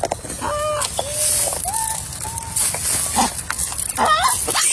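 Macaques calling while they feed: several short, arching coos and squeaks, over scattered clicks and rustling of dried corn kernels handled in a plastic sack. A louder harsh burst of noise comes near the end.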